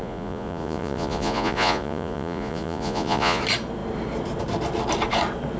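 Knife sawing through a lemon on a cutting board: rasping strokes in three short bursts.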